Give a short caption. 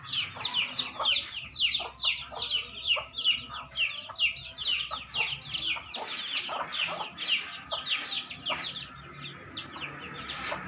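A brood of chicks peeping rapidly and almost without pause, with chickens clucking.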